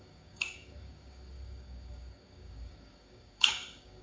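Clear slime being kneaded by hand in a glass bowl, giving two sharp clicking pops: one just over half a second in and a louder one near the end.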